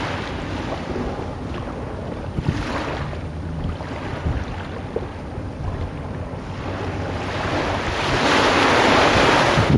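Seaside ambience of waves washing in with wind: a steady rush that swells a few times, loudest near the end, with occasional low knocks.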